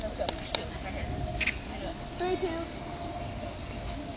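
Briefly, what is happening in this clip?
Beach volleyball rally.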